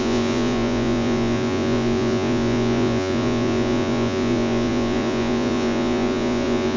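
Newcomb TR-1656-M record player's turntable motor running on reduced mains power, giving a steady low electrical hum that does not change.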